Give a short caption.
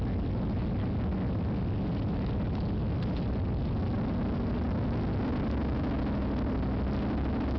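Buell motorcycle engine running loud and steady at low street speed, a continuous low drone.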